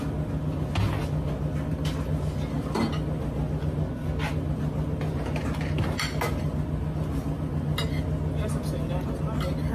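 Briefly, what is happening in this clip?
A steady low hum from a running kitchen appliance. Over it come about half a dozen sharp clicks and knocks of a glass jar, a spoon and a plate being handled on a kitchen countertop.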